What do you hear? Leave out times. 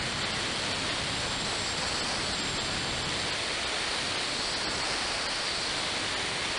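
Steady rush of wind over the camera microphone on a motorcycle moving at road speed, with deeper rumbling swells coming and going; no engine note stands out.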